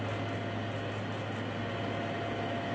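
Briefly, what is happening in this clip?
Steady aircraft noise as heard from an airborne plane: a continuous engine and airflow drone with a high steady whine.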